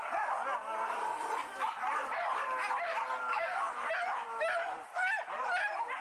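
A pack of hunting dogs yelping and baying without a break, many high overlapping yips and whines at once.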